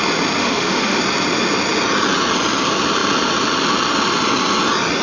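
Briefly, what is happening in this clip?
Handheld gas torch burning with a steady hiss as its flame heats the cast iron exhaust manifold's heat-riser flap.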